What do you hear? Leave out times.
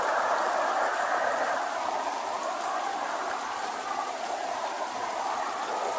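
Steady rain falling, an even hiss, with a continuous high-pitched shrill of insects above it.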